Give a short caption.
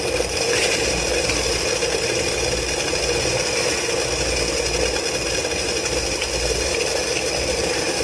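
Water boiling steadily in the base of an electric food steamer, a continuous low bubbling rumble as it steams rice cakes in the tray above.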